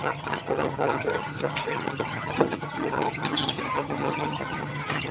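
Domestic chickens clucking, with many short scattered calls. There is a sharp knock about two seconds in.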